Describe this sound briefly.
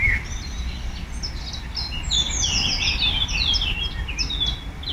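Several songbirds singing and calling in short, quick phrases, over a low background rumble.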